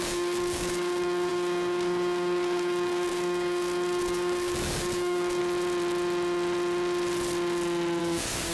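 Electric motor and propeller of a Mini Skywalker RC plane running at steady throttle: a loud, even whine that drops slightly in pitch near the end. Bursts of radio static crackle at the start, about halfway through, and again near the end, as the video link breaks up.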